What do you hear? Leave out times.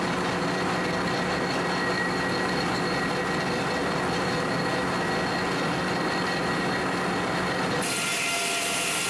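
The double-bladed circular headsaw of an old sawmill running and ripping a log on the carriage: a steady whine with the rasp of the blade through the wood.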